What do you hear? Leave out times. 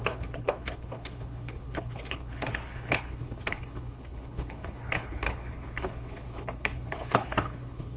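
Small screws being backed out of a computer's kickstand bracket with a hand screwdriver: a string of irregular light clicks and scrapes over a steady low hum.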